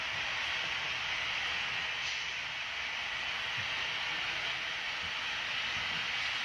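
Steady hiss and rumble of a long HO-scale model coal train running on the track.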